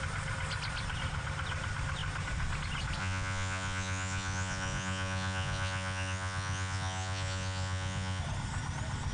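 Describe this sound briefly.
Outdoor field ambience: a steady low rumble.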